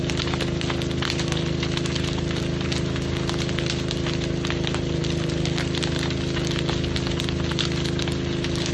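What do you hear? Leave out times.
A burning building crackling and popping irregularly, over a steady low hum.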